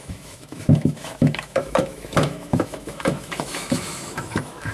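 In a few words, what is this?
handling noise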